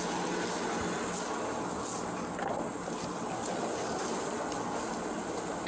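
Body-worn camera picking up the wearer's footsteps and gear rustle while walking, over a steady high drone of insects. One short, sharp knock stands out about two and a half seconds in.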